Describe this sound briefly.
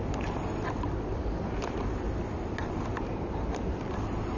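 Steady low rumble of heavy surf breaking on the tetrapod breakwater, mixed with wind on the microphone, with a few sharp clicks.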